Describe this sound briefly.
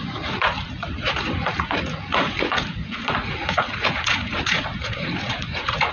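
A person chewing and smacking a mouthful of food, with many short irregular wet clicks from the mouth.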